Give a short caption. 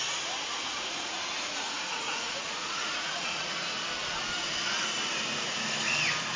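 Indistinct chatter of a crowd of adults and children, no single voice clear, over a steady rushing noise.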